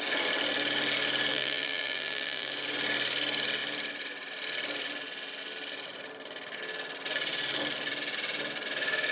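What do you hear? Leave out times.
Wood lathe spinning an epoxy-coated wooden urn at about 800 RPM, a steady hum.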